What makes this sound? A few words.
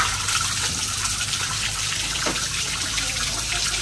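running water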